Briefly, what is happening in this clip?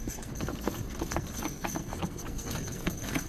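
Team of two bay draft horses trotting in harness on grass, a steady run of hoofbeats, with the wagon they pull rattling along behind.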